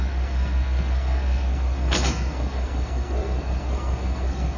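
Mack MR garbage truck's diesel engine idling with a steady, rapidly pulsing low rumble. A brief sharp noise about two seconds in.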